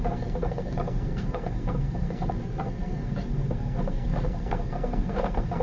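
Oil paint being mixed on a palette: light, irregular clicks and scrapes of a palette knife or brush working the white paint.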